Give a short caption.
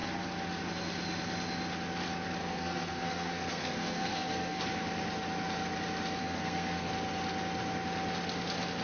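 EMD diesel locomotive engine running steadily under way, heard from the cab window.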